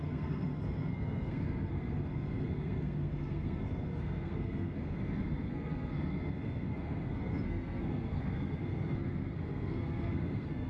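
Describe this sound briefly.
Cabin noise of a Boeing 737-800 taxiing after landing: the CFM56-7B engines at idle give a steady rumble with a low hum and a faint high whine.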